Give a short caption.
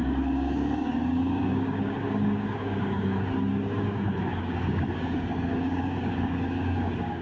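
Caterpillar D6R XL bulldozer's diesel engine running hard under load.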